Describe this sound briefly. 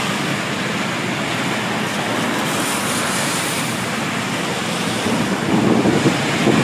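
Fast-flowing floodwater rushing across a street.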